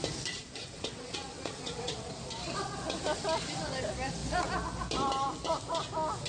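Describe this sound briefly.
Char kway teow frying in a steel wok, a steady sizzle with a metal spatula scraping and clanking against the wok in quick repeated strokes.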